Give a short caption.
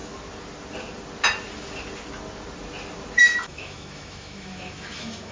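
Glass tea cups set down on a tray.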